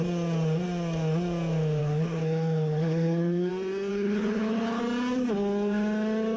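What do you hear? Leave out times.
A Puch Cobra 50cc air-cooled, piston-port two-stroke racing engine at high revs, heard from on board.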